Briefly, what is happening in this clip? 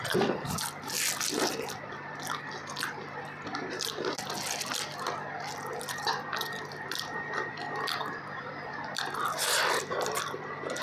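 A person chewing a mouthful of fish biryani, with irregular wet smacking and clicking mouth sounds. A hand squishes and scoops the rice off a banana leaf.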